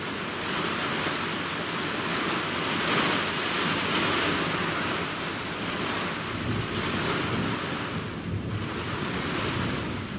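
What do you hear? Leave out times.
Steady rain with thunder.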